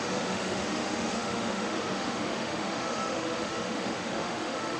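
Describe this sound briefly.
Kintetsu 15200 series train standing at the platform, its air-conditioning and auxiliary equipment humming steadily with several held tones.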